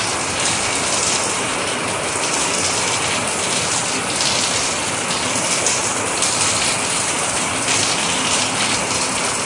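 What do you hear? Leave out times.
Steady rain falling.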